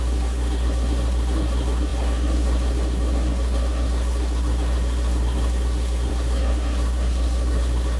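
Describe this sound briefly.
Steady electrical mains hum with a stack of overtones over a light hiss, unchanging throughout.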